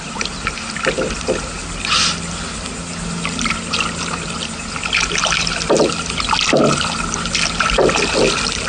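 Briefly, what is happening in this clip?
Water splashing and dripping around a kayak as it is paddled.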